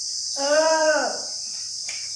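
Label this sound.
cricket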